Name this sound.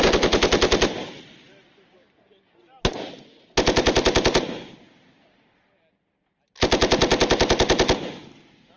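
machine gun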